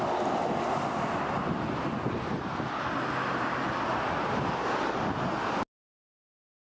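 Road traffic passing close by: an articulated lorry rolling past followed by cars, a steady rush of engines and tyres. The sound cuts off abruptly to silence about six seconds in.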